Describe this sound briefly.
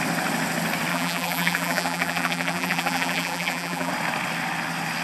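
Helicopter's rotor and turbine engine running as it departs low and moves away, the sound steadily fading.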